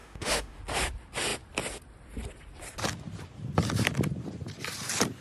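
Plastic snow scraper pushing and scraping packed snow off a car: a quick run of short strokes, about two a second, then longer, heavier scrapes in the second half.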